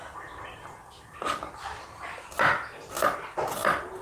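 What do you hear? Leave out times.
Kitchen knife slicing shallots on a round wooden cutting board.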